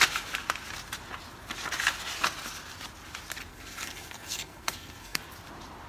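Old paper photographs being shuffled and handled by gloved hands, with soft rustles and irregular light clicks of photo card against card.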